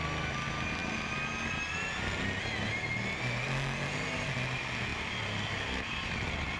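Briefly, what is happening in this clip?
BRISCA F1 stock car's V8 engine heard from on board while lapping, the engine note rising under acceleration and falling off as the throttle is lifted, in two long swells.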